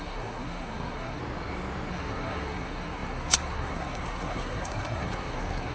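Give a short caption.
Steady background rumble of outdoor city ambience, like distant traffic.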